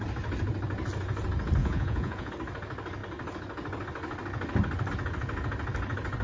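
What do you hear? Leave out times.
Engine of a farm vehicle running steadily as it hauls a trailer loaded with sorghum fodder, heard from on top of the load.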